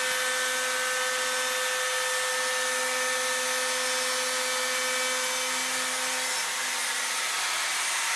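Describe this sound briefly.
Router with a slot-cutting bit running at full speed while cutting a spline slot across an end-grain break in a wooden chair leg, a steady whine.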